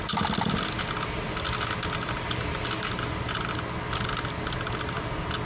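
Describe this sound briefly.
Servo-driven wooden ball-and-beam rig working: faint, rapid irregular clicking over a low steady hum.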